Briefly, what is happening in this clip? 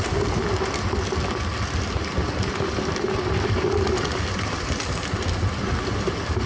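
Paper pages of a stamp album burning: faint crackling from the flame with scattered small ticks and pops.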